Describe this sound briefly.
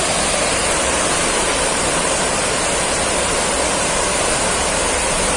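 Steady outdoor ambience, an even rushing noise.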